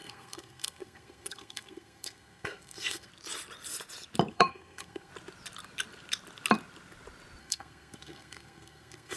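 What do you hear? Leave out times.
Close-up chewing and gnawing on braised spicy lamb trotters, with irregular wet smacks and clicks as the soft, fully braised skin is pulled off the bone.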